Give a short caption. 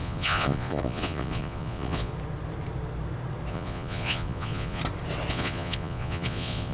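Hands handling a large softcover photobook: paper rustling, sliding and pages being opened and turned.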